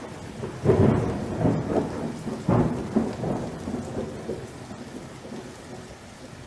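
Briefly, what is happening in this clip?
Thunderclaps over steady rain.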